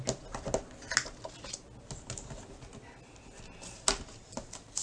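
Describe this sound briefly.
Scattered sharp clicks and light knocks as a cutting mat, plastic stencil, ruler and round metal magnets are set down and positioned on a craft table.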